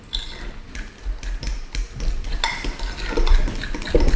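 A fork beating ricotta in a glass bowl: quick strokes with the tines scraping and clicking against the glass, growing louder about halfway through.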